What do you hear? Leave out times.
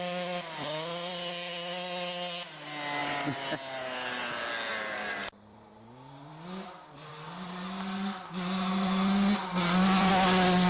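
Two-stroke motocross bike engines revving hard and riding past in several short clips. The pitch climbs and drops repeatedly as the riders open and close the throttle through the gears.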